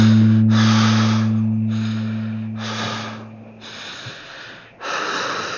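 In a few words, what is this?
breathing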